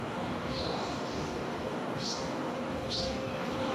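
A bird giving short, high, arched chirps, several in a row about a second apart, over a steady background rumble with a faint hum.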